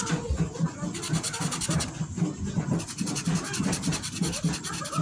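Felt-tip marker scratching on paper as a patch is coloured in, in short quick back-and-forth strokes, about three a second.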